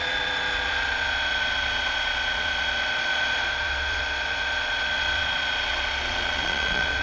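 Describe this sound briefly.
Align 700E electric RC helicopter heard from its onboard camera: a steady, high-pitched whine from the electric motor and drive gears over rotor noise.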